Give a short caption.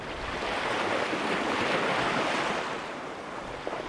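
Small waves breaking and washing up a sandy beach on the Chesapeake Bay.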